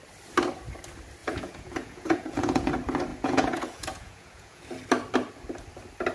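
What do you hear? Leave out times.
A hand screwdriver turning screws out of the plastic back of a Sony CFS-1133S boombox, with two longer stretches of dense scraping about a quarter and half way through, among clicks and knocks of the plastic cabinet being handled and opened.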